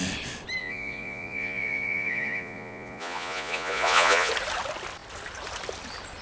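A long high whistle, steady and then warbling near its end, cuts off abruptly about two and a half seconds in. Then comes the splash of water as cupped hands scoop from a stream.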